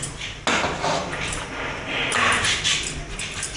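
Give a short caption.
Wooden rolling pin rolling out chapati dough on a round wooden board: soft rolling strokes with scattered light knocks.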